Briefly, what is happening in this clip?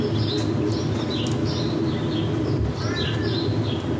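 Small birds chirping, many short high calls repeating quickly one after another, over a steady low background hum.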